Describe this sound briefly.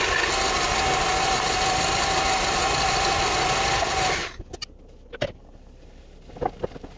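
A KitchenAid stand mixer running with its wire whisk attachment in the steel bowl, beating the wet cake ingredients.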